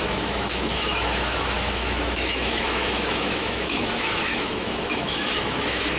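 Chicken livers sizzling in oil in a kadai while a perforated metal ladle stirs them. The ladle makes short scrapes and taps against the pan a few times over the steady frying hiss.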